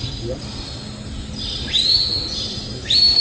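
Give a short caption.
Handler's stock-dog whistle commands to a herding dog working cattle.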